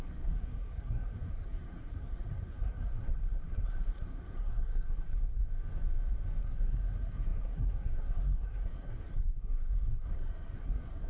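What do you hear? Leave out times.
Timber truck's engine running under load from the log-loading crane's hydraulics, heard from inside the crane cab.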